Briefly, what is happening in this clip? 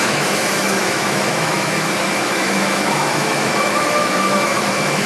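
Roll-slitting machine running steadily while cutting a mother roll into narrower rolls: a continuous whirring hum with a faint constant whine and a few light clicks.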